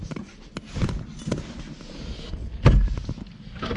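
Scattered knocks and thumps of hands and the camera handling a car's interior plastic trim, the loudest about three seconds in.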